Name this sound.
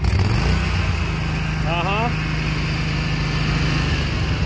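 lawn mower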